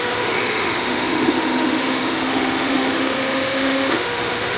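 Toyota Starlet KP61 rally car's 1600 cc engine pulling at steady high revs in fifth gear, heard inside the cabin. The note changes about four seconds in, at the shift into sixth on the sequential gearbox.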